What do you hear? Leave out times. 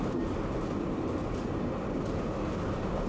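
A tram running along its tracks.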